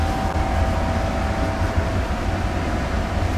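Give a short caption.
Steady machine drone: a low rumble with a steady mid-pitched hum over it, unchanging throughout.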